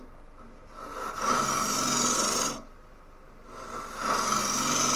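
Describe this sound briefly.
Turning gouge cutting green Japanese ornamental cherry end grain on a wood lathe, sped up sixfold.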